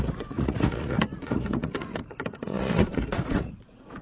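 Repeated knocks, bumps and scraping as a hand grabs and pushes the plastic hull of a Traxxas M41 RC boat, right against its onboard camera, to free it from the mud. The noise is irregular and dies away just before the end.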